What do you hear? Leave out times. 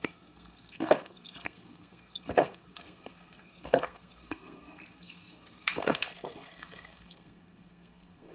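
A drink is poured into a tall glass, fizzing.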